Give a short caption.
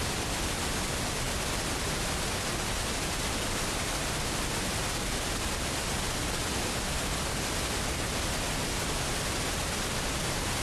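Steady, loud static hiss, even across low and high pitches and unchanging throughout.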